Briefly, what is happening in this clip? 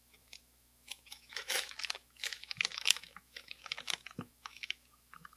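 Thick styling gel squeezed from a disposable plastic piping bag into a glass bottle.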